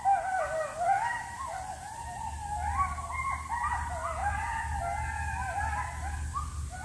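A pack of coyotes going nuts: many high, wavering howls and yips overlapping in a chorus, rising and falling in pitch.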